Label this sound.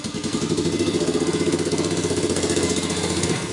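motorcycle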